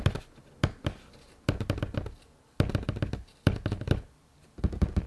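Fingers tapping and knocking on a cardboard shipping box in short clusters of quick taps, about one cluster a second, an ASMR-style tapping effect.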